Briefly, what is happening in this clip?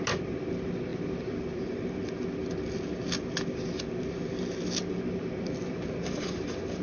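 Scissors snipping packing tape around a small orchid pot: a few sharp clicks and snips.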